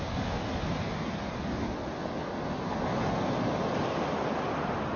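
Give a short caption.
Sea waves breaking and washing up a shingle beach, the surf rising and falling in surges, with wind buffeting the microphone.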